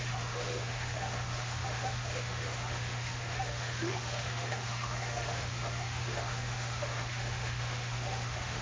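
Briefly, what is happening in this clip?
Aquarium filter running: a steady trickle of water with a constant low hum underneath.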